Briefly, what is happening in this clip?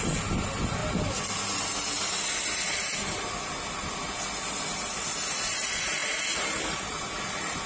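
A motor-driven workshop machine running steadily under a hiss.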